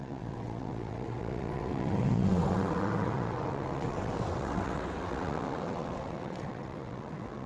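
A motor vehicle passing by: a low engine hum with road noise that swells to its loudest about two seconds in, then slowly fades away.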